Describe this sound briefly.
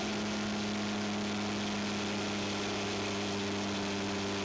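Motorcycle engine pulling harder and rising in pitch.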